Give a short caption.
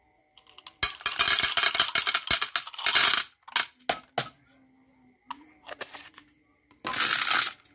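Round metal candy tins and a plastic jar of candy-coated chocolates handled by hand: a run of sharp clicks and knocks from tin lids and the jar.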